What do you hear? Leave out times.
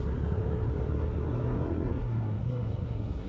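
Small motorcycle engine running under way.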